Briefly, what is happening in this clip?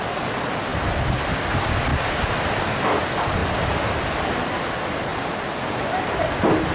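Heavy rain mixed with hail pouring down in a dense, steady hiss.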